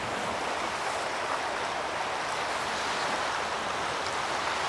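Steady, even wash of ocean surf, with no single wave breaks standing out.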